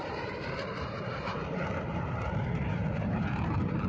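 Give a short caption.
Fighter jet passing overhead.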